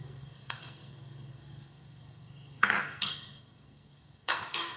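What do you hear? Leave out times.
A metal spoon knocking and clinking against a non-stick frying pan and other cookware, in several sharp clatters.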